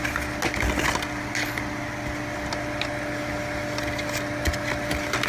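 Plastic DVD case being handled, with a few scattered sharp clicks and knocks and some quieter rubbing, over a steady low hum.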